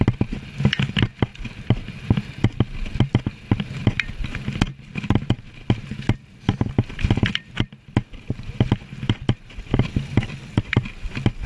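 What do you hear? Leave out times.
Mountain bike ridden fast over a rough dirt trail: a constant clatter of knocks and rattles as the bike and camera jolt over bumps, over a low rumble.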